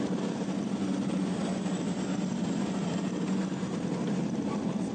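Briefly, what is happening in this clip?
Car engine running steadily as the car climbs a steep, narrow road, heard from inside the cabin.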